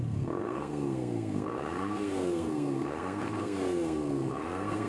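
Suzuki GSX-R150 single-cylinder engine through its stock muffler with the internals gutted ("bobok"), revved in quick throttle blips, its pitch climbing and falling about once a second. The revs shoot up with only a small twist of the throttle.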